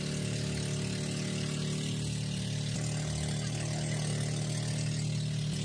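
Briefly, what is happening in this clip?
Engine of a motorized outrigger boat (bangka) running steadily under way.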